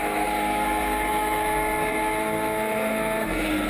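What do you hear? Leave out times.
Lotus Cortina Mk1 race car's four-cylinder twin-cam engine under hard acceleration, heard from inside the stripped cockpit. The engine pitch climbs, drops back at each gear change and climbs again several times through the stretch, with lifts and downshifts between the runs.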